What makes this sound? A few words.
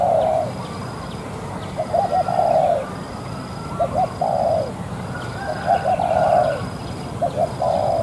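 dove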